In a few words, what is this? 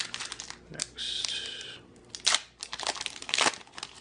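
foil wrapper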